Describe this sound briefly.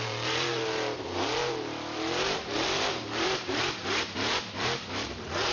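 Rock bouncer buggy's engine revving hard under load on a steep dirt hill climb.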